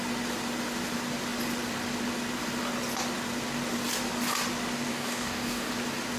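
Steady mechanical hum with one constant low tone and a few faint clicks. It cuts off abruptly near the end.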